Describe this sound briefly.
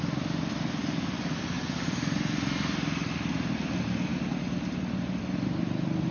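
Distant low rumble of a Boeing 737-800's CFM56-7B turbofan engines as the airliner climbs out after takeoff and passes over.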